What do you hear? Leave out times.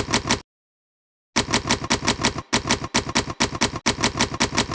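Manual typewriter keys striking in quick runs of clicks, word by word.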